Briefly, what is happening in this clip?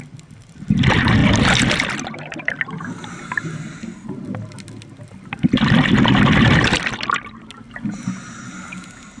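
Scuba breathing through a regulator underwater.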